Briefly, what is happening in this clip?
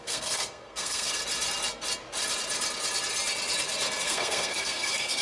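Steel rod rubbing and scraping as it turns through the rollers of an FDY-6L two-roll straightening machine, a hissing rasp.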